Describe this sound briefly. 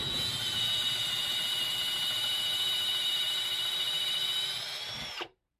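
Handling and rustling with scattered knocks.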